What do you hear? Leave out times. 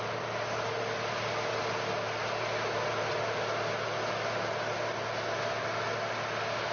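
Claas combine harvester running steadily while cutting barley, a continuous loud machine drone with a steady low hum.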